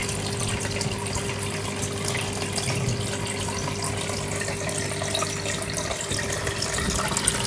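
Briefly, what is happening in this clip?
Aquarium filter running in a terrapin tank: its outflow trickling and splashing steadily into the water, faint, with a low steady hum underneath.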